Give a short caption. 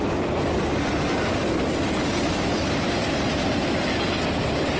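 Norfolk Southern diesel locomotive horn blowing the grade-crossing signal: long, long, short, long.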